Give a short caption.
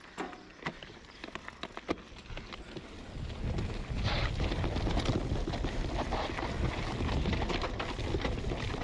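Mountain bike riding down a rough dirt trail.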